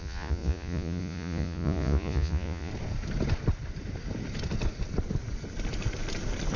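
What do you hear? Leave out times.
Mountain bike descending a dirt trail: wind rushing over the camera microphone, with the tyres rolling on dirt and the bike rattling and knocking over bumps.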